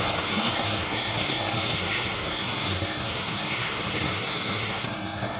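Steady hiss and hum of an enclosed fiber laser marking machine running; the higher hiss cuts off suddenly about five seconds in.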